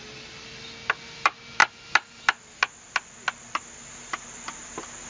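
A mallet striking a chisel as a wooden bowl is hollowed out: a quick, even run of about a dozen sharp taps, roughly three a second, that fade away toward the end. A steady high hiss comes in underneath after about two seconds.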